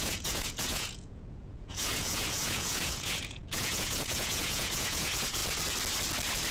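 Maracas shaken very loud into an overdriven, distorted recording with a constant low rumble. There are a couple of separate bursts of rattling with short pauses, then continuous fast shaking from about three seconds in.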